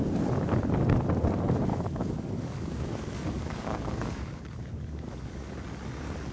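Wind buffeting the microphone of a camera carried by a moving skier, with a few scrapes of edges on packed snow; it dies down steadily over the last few seconds as the rider slows.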